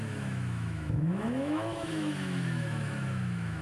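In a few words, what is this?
car exhaust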